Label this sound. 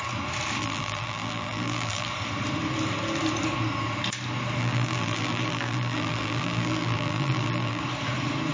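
metal parts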